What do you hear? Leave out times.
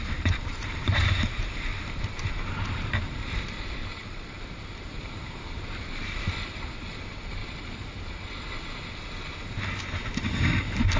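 Air rushing over the camera microphone under a paraglider wing.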